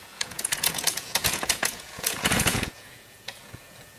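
Camera and tripod being handled and turned around: a quick run of clicks, rattles and knocks lasting about two and a half seconds, with the heaviest bump at the end of the run, then one more click.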